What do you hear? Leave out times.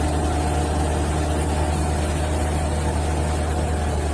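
Caterpillar D6G crawler bulldozer's diesel engine running steadily as the machine pushes dirt with its blade: a loud, even, low drone.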